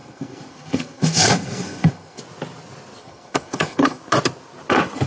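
Food storage containers being handled and moved on a refrigerator shelf: a string of short knocks and clatters, busiest a little after half a second in and again toward the end.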